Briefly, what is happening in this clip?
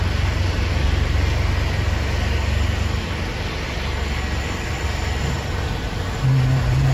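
Outdoor vehicle noise: a steady low rumble.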